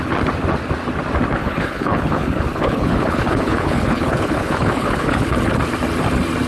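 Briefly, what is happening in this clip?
Wind buffeting a camera mounted outside on the hood of a moving car.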